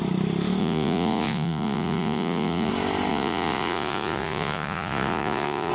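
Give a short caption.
Suzuki Raider 150's single-cylinder four-stroke engine revving hard as the motorcycle pulls away and accelerates through the gears.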